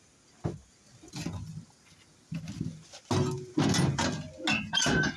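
Knocking and clatter at a wood-burning cook stove's oven as baked potato halves are handled and taken out: a single click about half a second in, then a quick run of louder knocks in the second half.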